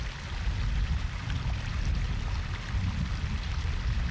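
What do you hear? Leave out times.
Garden koi pond's waterfall and babbling brook: water pouring and trickling steadily.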